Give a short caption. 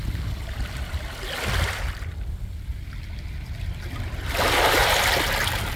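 Small waves washing up and draining back over a beach of smooth round pebbles (mongdol).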